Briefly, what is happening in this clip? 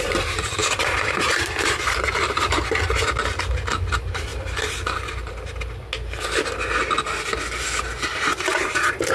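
Stiff black cardstock being folded and pressed together by hand. It makes faint, irregular rustling and scratching with small sharp clicks, in several bursts separated by short pauses.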